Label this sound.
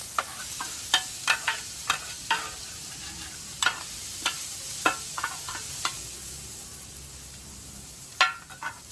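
frying pan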